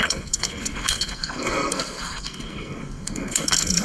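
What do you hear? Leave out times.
Metal climbing gear (carabiners, cams and nuts racked on a harness) clinking and jangling in short bursts as the climber moves.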